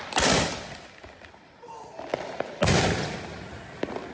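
Homemade firework salutes exploding: two loud bangs about two and a half seconds apart, each echoing after it, followed by a few smaller cracks.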